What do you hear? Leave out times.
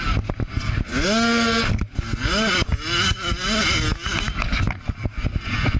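Motocross bike engine heard from the rider's on-board camera, revving hard and backing off again and again as the bike rides a dirt track, the pitch climbing and dropping many times in quick succession.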